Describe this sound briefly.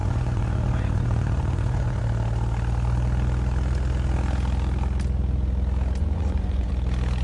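Cessna 182's piston engine and propeller heard from inside the cabin, running at takeoff power.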